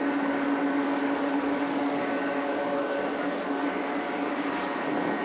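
Steady machinery hum of a running Carrier 30GT chiller, heard at its control panel, with several faint steady tones over a hiss.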